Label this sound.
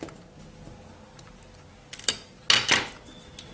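plastic housing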